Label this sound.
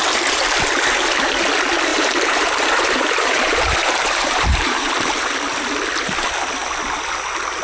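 stream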